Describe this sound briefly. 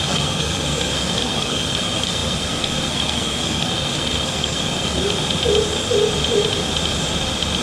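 Garden ambience: a steady high-pitched hiss throughout.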